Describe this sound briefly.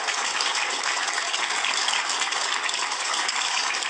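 Audience applauding loudly and steadily.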